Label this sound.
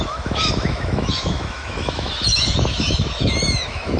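bird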